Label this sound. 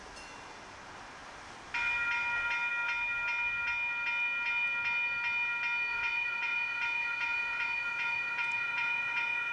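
crossing bell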